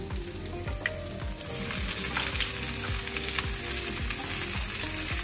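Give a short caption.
Sliced onion sizzling as it fries in hot oil in a pan.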